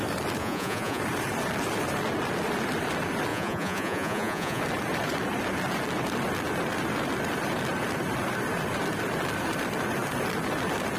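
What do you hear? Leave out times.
Steady rush of a passenger train running at speed, heard from its open door: wheels on the rails and wind buffeting the microphone.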